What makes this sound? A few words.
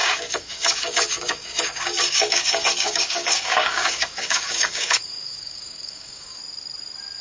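bamboo scraping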